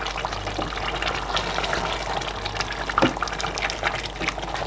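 Thick, oily egusi soup simmering in a pot with a steady fizz and many small crackles and pops, while a wooden spoon stirs through it; one louder tap of the spoon a little past three seconds in.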